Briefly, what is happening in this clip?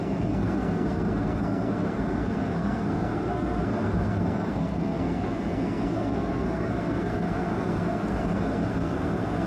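Electric train of the Bernina line running over the rails.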